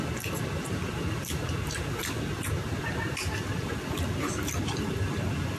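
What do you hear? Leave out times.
Close-miked chewing of soft chiffon cake with cream, wet and steady, broken by scattered sharp clicks.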